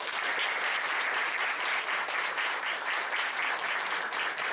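Audience applauding, many hands clapping together; it breaks out all at once and keeps up at full strength.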